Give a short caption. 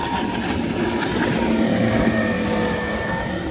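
Motorboat engine running at speed across open water, with wind on the microphone.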